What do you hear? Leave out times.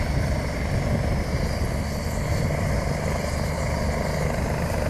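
Helicopters, one of them a Eurocopter EC-135, running on the ground: a steady high turbine whine over rotor and engine noise, holding at one level without spooling up to lift off.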